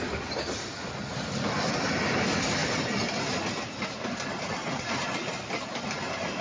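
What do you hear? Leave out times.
Bangladesh Railway intercity passenger coaches passing close by, wheels clattering steadily over the rail joints with a continuous rumble.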